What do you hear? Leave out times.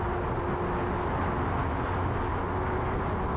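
Kawasaki Ninja ZX-10R's inline-four engine running at a steady highway cruise under a constant rush of riding noise. The engine note holds nearly level, rising and dipping only slightly.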